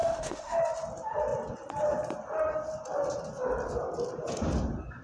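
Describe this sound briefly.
A dog whining in repeated short, high-pitched cries.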